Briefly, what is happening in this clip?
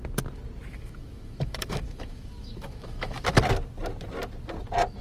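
Plastic dashboard trim panels of a Toyota Corolla being pulled loose by hand: a run of irregular clicks, snaps and hollow plastic knocks.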